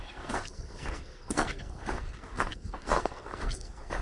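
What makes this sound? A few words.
footsteps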